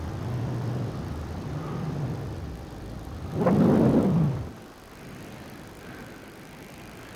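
Paramotor engine and propeller running faintly, with a brief louder rush of noise about three seconds in that lasts about a second.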